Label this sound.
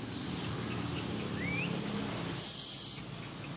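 owl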